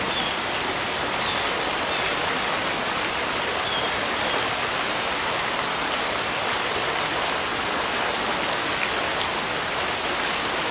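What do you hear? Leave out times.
Steady rush of water flowing among the rocks of a pool.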